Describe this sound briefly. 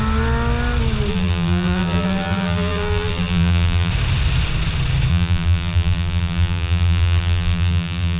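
Supercharged Lotus Elise 111R's 1.8-litre Toyota four-cylinder engine accelerating through the gears.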